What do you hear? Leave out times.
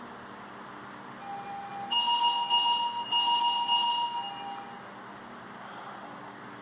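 Anesthesia patient monitor alarm beeping.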